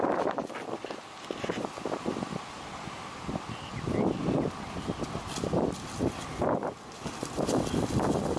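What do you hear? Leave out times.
Two Labrador retrievers, one black and one yellow, wrestling over a rubber ball, with play growls and the scuffle of paws on dry leaves and grass.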